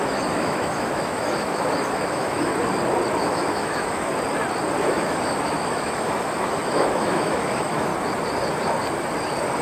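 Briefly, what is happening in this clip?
Insects chirping in long on-and-off stretches over a steady high trill, above an even background of outdoor noise.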